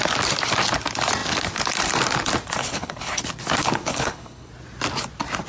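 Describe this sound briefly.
White plastic poly mailer bag crinkling and crackling as it is handled and cut open with scissors.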